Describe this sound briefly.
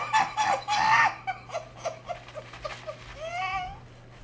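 A man laughing hard off the microphone, in wheezy breaths and bursts of high-pitched giggling, over a steady low hum.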